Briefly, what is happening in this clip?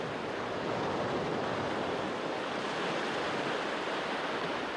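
Small sea waves washing onto a pebbly shore and over low rocks.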